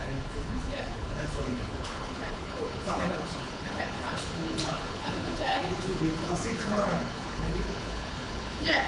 Conversation around the entrance hall of the Cinema Pathé Buitenhof and Café Des Deux Villes.
Recorded as part of The Hague Sound City for State-X/Newforms 2010.